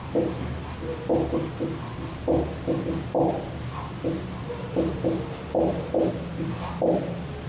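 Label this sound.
whiteboard marker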